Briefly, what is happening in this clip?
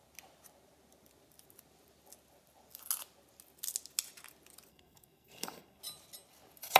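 Chef's knife slicing garlic cloves on a wooden cutting board.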